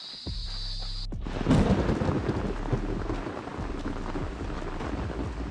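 Heavy rain pouring down, starting abruptly about one and a half seconds in with a loud burst, then falling steadily.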